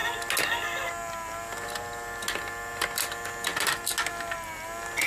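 Toy crane game's small electric motor running with a steady whir, the pitch dipping slightly now and then, with repeated sharp plastic clicks and clacks as the crane arm is worked.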